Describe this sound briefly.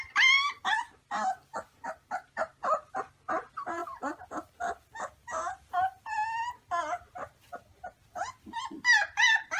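A young canine pup giving quick, high, broken yips and whimpering cries.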